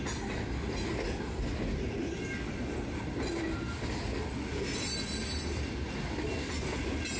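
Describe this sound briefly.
Freight cars of a manifest train rolling past (boxcars, covered hoppers and tank cars): a steady rumble of steel wheels on rail with clickety-clack over the joints.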